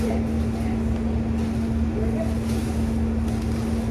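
A loud, steady hum with one constant low tone and a rumble under it, with faint soft crackles of a bread sandwich being bitten and chewed.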